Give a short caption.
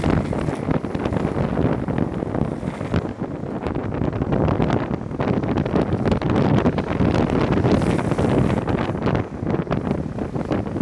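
Wind buffeting the microphone of a camera skating downhill at speed, over the rumble of longboard wheels rolling on coarse asphalt. The noise is loud and unbroken, surging and dipping unevenly.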